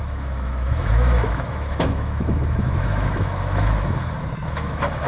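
Jeep Cherokee XJ's engine running low and steady as it crawls down over boulders, with one sharp knock about two seconds in and a few lighter knocks near the end.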